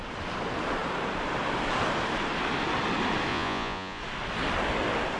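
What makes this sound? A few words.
ocean waves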